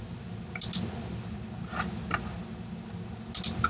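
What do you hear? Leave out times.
Computer clicks.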